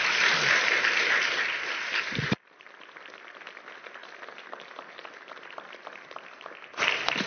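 Congregation applauding. The sound drops suddenly to quieter, thinner clapping about two and a half seconds in, then swells again near the end.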